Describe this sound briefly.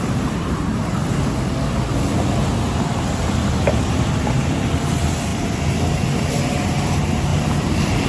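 Busy road traffic.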